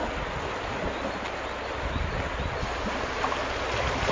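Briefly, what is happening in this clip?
A small river in spring flood rushing and splashing over shallow dolomite-ledge rapids: a steady, unbroken roar of moving water.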